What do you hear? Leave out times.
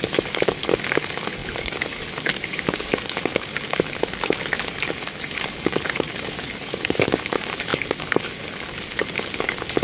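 Steady rain, its many separate drops heard as irregular sharp ticks over a continuous hiss.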